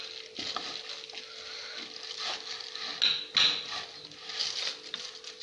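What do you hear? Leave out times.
Wooden rolling pin pressed and rolled over sticky chikki mixture between sheets of butter paper: soft paper rustling and crinkling.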